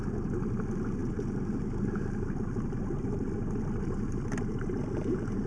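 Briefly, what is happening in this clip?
Mercury outboard motor running steadily on a moving boat, a low even rumble.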